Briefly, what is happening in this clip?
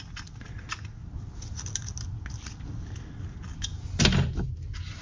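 Metal pick scraping thick fuel varnish off the inside of a carburetor part.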